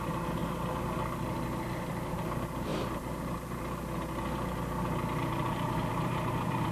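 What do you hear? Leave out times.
Woodworking machine motor running steadily.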